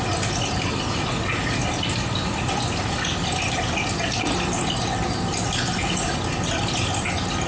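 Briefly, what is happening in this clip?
Aquarium water trickling and dripping at the surface: a steady splashing with frequent small irregular drips and plops.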